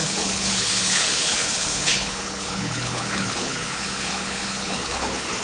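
Low steady hum over a background hiss, with one light click a little over one and a half seconds in.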